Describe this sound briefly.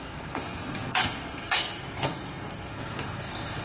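Metal knocks and clanks from a manual hydraulic drum lifter being worked by hand.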